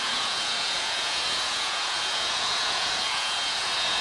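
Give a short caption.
Sure-Clip electric horse clippers running and cutting a horse's coat with a steady buzz and a thin high whine.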